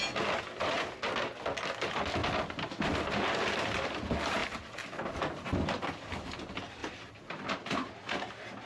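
Crackling, crunching and knocking of clutter being handled and shifted, with a heavier thump about five and a half seconds in.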